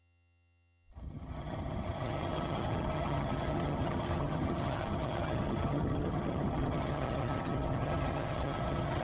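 Steady, loud drone of idling railway diesel engines, with a deep low hum and steady engine tones. It fades in about a second in after silence.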